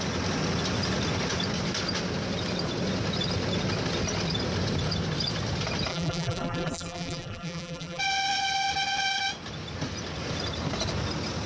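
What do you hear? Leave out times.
Steady running noise of a moving road vehicle.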